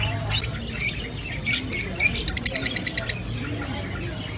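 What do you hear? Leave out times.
Caged lovebirds and parrots chirping and chattering in rapid high bursts.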